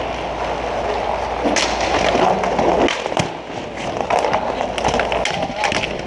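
Inline hockey skate wheels rolling and scraping on a plastic sport-tile rink floor, with a run of sharp clacks of sticks and puck starting about one and a half seconds in.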